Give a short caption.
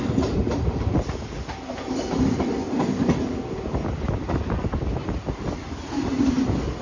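Mumbai suburban electric local trains running on the line: a steady rumble with wheels clattering over rail joints in many sharp clicks, and a Western Railway local passing close alongside.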